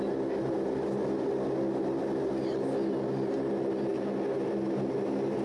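Saab 340's twin turboprop engines running, heard from inside the cabin beside the left engine: a steady, loud drone with a stack of even propeller tones.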